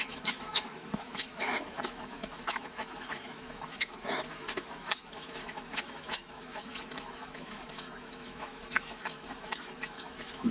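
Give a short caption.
Close-up mouth sounds of a person eating sticky braised pig trotter and wide noodles: irregular wet smacks, clicks and chewing.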